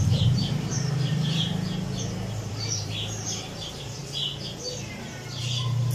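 Ansar sewing machine running while piping is stitched onto cloth: a steady low hum that stops shortly before the end. Small birds chirp over it throughout.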